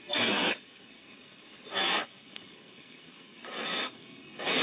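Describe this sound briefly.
Barn owl owlets giving repeated rasping hisses, the begging call of nestlings.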